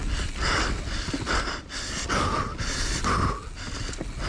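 A rider's heavy panting breaths, about one a second with the loudest a little past three seconds in, over a steady low rumble of riding noise.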